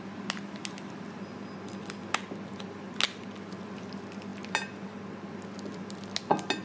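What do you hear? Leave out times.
Scattered clinks and taps of kitchenware, such as utensils against dishes and pans, over a steady background hum.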